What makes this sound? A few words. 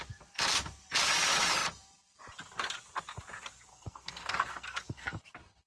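cordless drill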